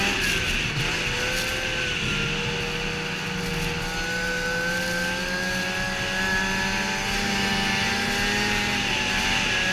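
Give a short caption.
Snowmobile engine heard from the rider's seat.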